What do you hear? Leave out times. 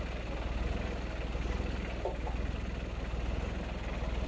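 New Holland tractor engine idling steadily.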